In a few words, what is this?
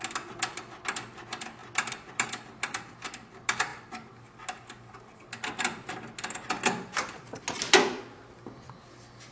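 clicking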